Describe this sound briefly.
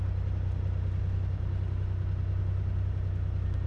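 Freshly overhauled six-cylinder piston engine and propeller of a Cessna 210 Centurion running steadily at taxi power, heard inside the cockpit as an even, low drone.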